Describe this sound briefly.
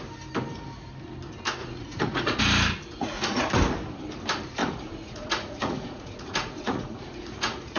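6 hp Field-Brundage sideshaft hit-and-miss engine running.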